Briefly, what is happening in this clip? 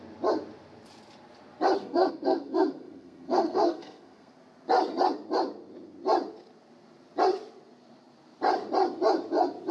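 German shepherd barking at a decoy in bite gear, in repeated volleys of quick barks with short pauses between them.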